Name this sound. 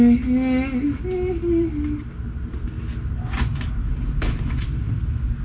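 humming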